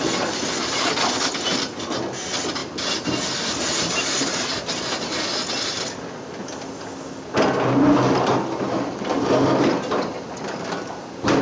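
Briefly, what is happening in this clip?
Excavator tearing up railway track: a steady noisy rumble of machinery with clanks and knocks of metal and wood.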